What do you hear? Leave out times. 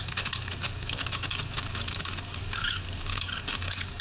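Sped-up time-lapse audio of subway tile being fitted around a shower window: a rapid, high-pitched jumble of clicks, taps and scrapes from tile, trim and tape being handled, over a steady low hum.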